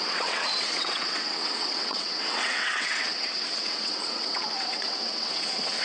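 Steady high-pitched insect drone, with soft rustling in dry leaf litter and a few light clicks, the loudest rustle about halfway through.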